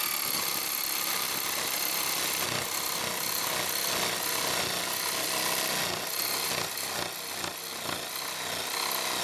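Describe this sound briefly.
Cordless jigsaw cutting through a plywood sheet, running loud and steady.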